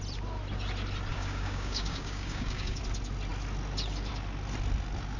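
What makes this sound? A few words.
birds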